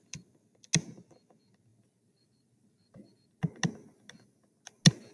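Irregular, scattered clicks and taps of a stylus on a tablet screen during handwriting, about half a dozen spread over a few seconds with near silence between them.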